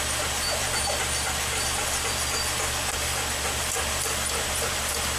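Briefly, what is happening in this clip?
Two-and-a-half-week-old Alaskan Malamute puppies nursing: small wet suckling clicks.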